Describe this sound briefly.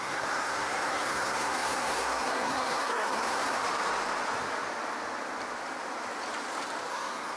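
A vehicle passing by.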